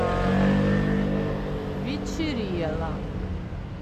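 An engine running close by, a steady low drone that is loudest in the first second or two, with people's voices over it.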